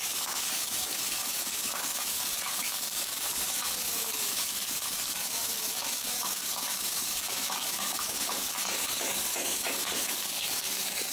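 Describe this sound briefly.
Masala-coated fish pieces shallow-frying in hot oil on a flat tawa: a steady sizzle with scattered pops and crackles.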